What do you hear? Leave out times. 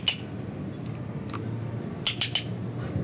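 Quick clusters of three to five sharp metallic clicks from a metal hand tool working on a bonsai root ball.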